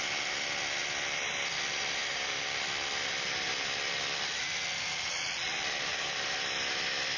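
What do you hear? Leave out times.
Corded hammer drill with a 1/4-inch masonry bit boring into a concrete deck, running continuously under load with a steady motor whine.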